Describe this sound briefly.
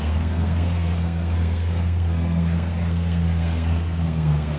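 Motorboat engine running with a steady low drone, with water washing past the hull and wind buffeting the microphone.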